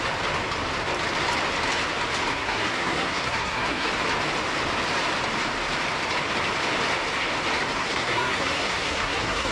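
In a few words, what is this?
rain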